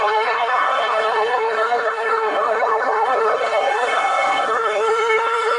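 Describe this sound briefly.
Fire engine sirens sounding together.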